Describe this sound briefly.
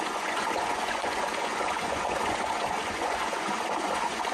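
Small, shallow mountain creek trickling and splashing over rocks in a little cascade, a steady fine crackle of water.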